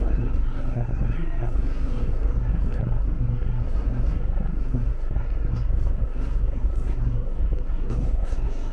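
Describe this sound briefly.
Interior of a Class 458/5 electric multiple unit on the move: a steady low rumble of the wheels on the track, with a thin constant high tone from the train's equipment over it.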